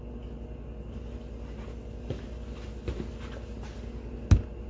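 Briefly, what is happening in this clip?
A steady low hum with a few scattered knocks and clicks.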